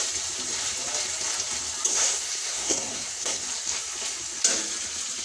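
Chopped onions frying in hot oil in a steel kadai, with a steady sizzle. A metal spatula scrapes and taps against the pan as it stirs, a handful of times, with the sharpest tap about four and a half seconds in.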